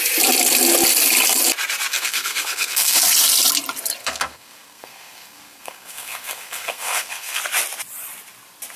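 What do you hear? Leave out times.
Water running from a bathroom tap into a sink, in two loud bursts.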